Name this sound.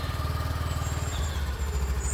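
scooter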